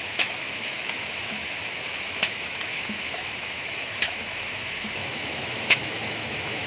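Water dripping after rain: five sharp drip ticks, one about every two seconds, over a faint steady hiss of wet outdoor ambience.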